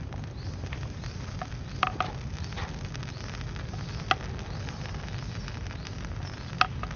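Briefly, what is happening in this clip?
Crabs sizzling in their shells on a wire grill over charcoal as sauce is spooned into them, with scattered sharp clicks and pops at irregular moments.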